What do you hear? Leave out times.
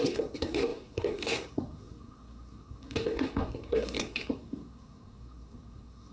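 A spatula scraping mayonnaise out of a jar and tapping it off into a small glass bowl. The sound comes in four short bursts of scrapes and clicks, with quiet gaps between them.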